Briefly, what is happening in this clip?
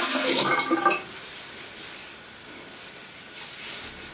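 Water spraying onto hair.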